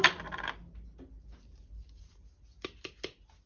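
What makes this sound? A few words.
spatula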